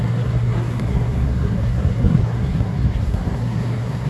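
Narrowboat's diesel engine running steadily as the boat passes under way, a low, even hum.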